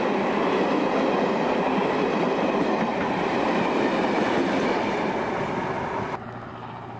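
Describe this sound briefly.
Freight train of bulk cement tanker wagons rolling past, a loud steady rumble of wheels on rail.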